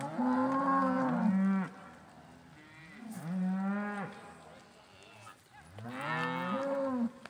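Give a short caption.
Herd of Hereford cattle mooing, one long call after another, often overlapping.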